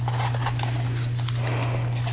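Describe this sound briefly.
Cardstock balloon cutouts and small foam adhesive squares being handled and pressed onto a paper cone: scattered soft clicks, taps and paper rustles over a steady low hum.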